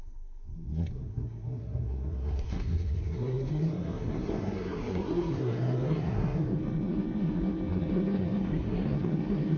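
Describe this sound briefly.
A turbocharged four-cylinder car engine heard from inside the cabin, loud and rumbly, its revs rising and holding as it stages at the line.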